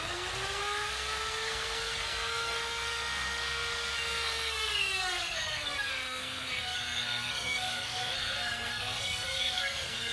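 Electric angle grinder spinning up at the start and running with a steady whine. About five seconds in, its pitch drops and holds lower as the disc bites into a metal bar under load.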